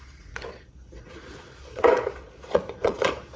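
Small hard parts being handled, clicking and knocking: a faint click early, a sharp knock a little over one and a half seconds in, then three lighter knocks about half a second apart.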